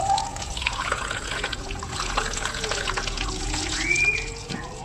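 Water running from a wall tap and splashing over a glass held under the stream as it is rinsed, with small clicks of glass and water throughout.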